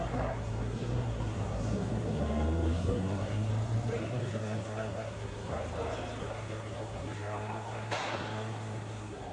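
Subaru Outback's boxer engine running at idle, with a brief rise in engine pitch about two to three seconds in. A sharp click comes near the end.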